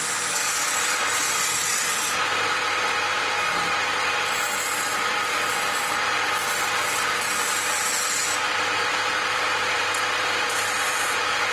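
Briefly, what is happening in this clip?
Wood lathe turning a wooden blank while a hand-held cutting tool scrapes along it: a steady rasping scrape of steel on the spinning wood over the steady hum of the lathe's motor.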